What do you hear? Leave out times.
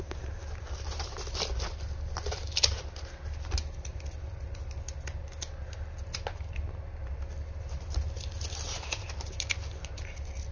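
A cat biting and tearing at a shredded corrugated-cardboard scratching pad: irregular ripping and snapping of cardboard.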